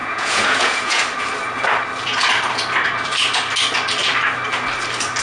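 Kitchen utensils clinking and tapping: a dozen or so irregular light clicks and knocks as spoons and tools are handled and set down.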